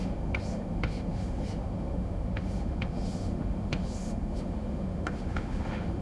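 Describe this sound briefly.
Chalk tapping and scratching on a blackboard while a circuit diagram is drawn.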